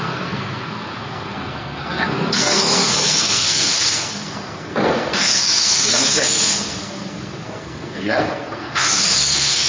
Sevilla, Provinz Sevilla, Spanien - Sevilla - Teatro Alameda - balloon filling
At the foyer ofv the Teatro de Alameda. The sound of balloons being filled with helium gas.
international city sounds - topographic field recordings and social ambiences
Sevilla, Spain, 9 October